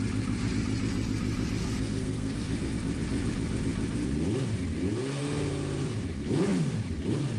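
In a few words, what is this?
motorcycle engine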